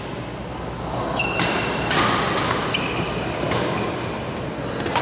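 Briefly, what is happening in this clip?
Badminton rally.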